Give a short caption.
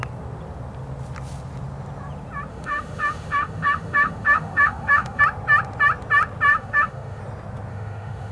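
Turkey yelping.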